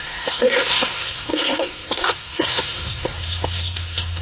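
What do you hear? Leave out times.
Snails in their shells frying with turmeric in a steel wok over a wood fire, sizzling, while a long metal spatula stirs them, scraping and knocking against the pan in quick irregular strokes.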